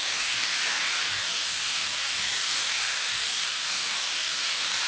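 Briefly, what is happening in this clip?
Pressure washer spray jet blasting mud off a concrete patio.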